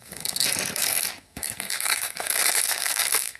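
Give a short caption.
A clear plastic bag of Lego pieces crinkling as it is handled and emptied, with small plastic bricks clattering onto a wooden tabletop in irregular bursts.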